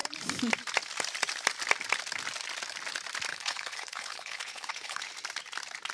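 An audience clapping, a dense patter of many hands that eases slightly toward the end.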